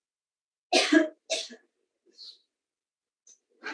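A person coughing: a quick run of coughs about a second in, and a single cough near the end, with silence between.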